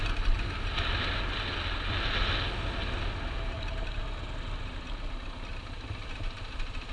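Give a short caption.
Dual-sport motorcycle engine running steadily while riding over a gravel track, under heavy wind rumble on the onboard camera's microphone.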